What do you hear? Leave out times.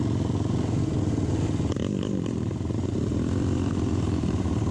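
Can-Am DS 450 quad's single-cylinder four-stroke engine running as it rides.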